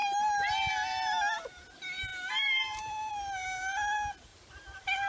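Stray cats meowing: two long, drawn-out meows, then a short one about five seconds in.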